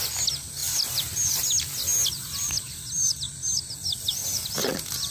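A small bird calling over and over, a short high-pitched chirp two or three times a second. A few sharp knocks and quick clicks come in near the end, the loudest about four and a half seconds in.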